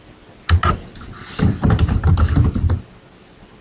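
Typing on a computer keyboard: a couple of clicks about a second in, then a quick run of keystrokes lasting over a second that stops about three seconds in.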